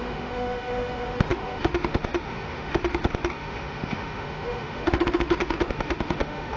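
A cat lapping water from a mug: quick, sharp clicks at about five a second, in four runs separated by short pauses.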